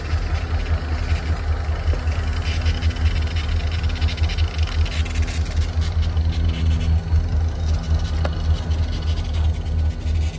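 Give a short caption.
Freight train rolling past close by, its boxcars and tank cars running on the rails with a steady heavy rumble and a few faint clicks.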